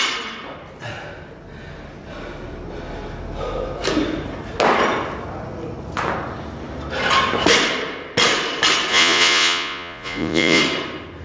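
A loaded barbell with bumper plates clanking as it is cleaned and jerked overhead, then dropped onto a plywood lifting platform. The drop, about seven and a half seconds in, is the loudest hit, followed by a quick run of bounces and plate rattles, with another thud near the end.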